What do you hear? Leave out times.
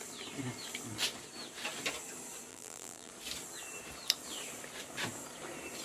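Birds chirping in the background, many short falling calls.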